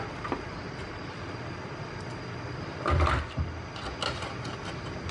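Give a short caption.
Scattered clicks and knocks of an induction cooktop's parts being handled and fitted back together during reassembly.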